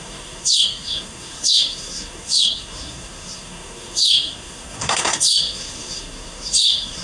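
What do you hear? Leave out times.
Rosy-faced lovebird calling.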